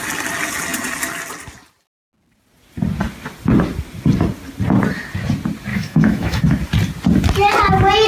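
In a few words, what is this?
camera handling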